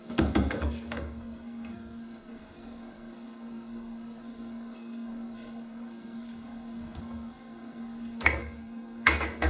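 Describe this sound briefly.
Steady electrical hum under scattered metallic clicks and clunks from a hand bait injector and metal bait molds being handled.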